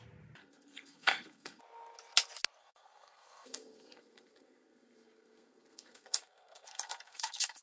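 Workshop handling sounds of wood blocks on a workbench: a few sharp wooden knocks as a block is fitted into a notch in a larger block. Near the end comes a quick run of clicks as bar clamps are set and tightened.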